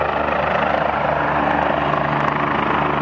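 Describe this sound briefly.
Eurocopter EC145 twin-turbine helicopter on approach to land, its rotor and engine noise growing steadily louder as it comes in low and close.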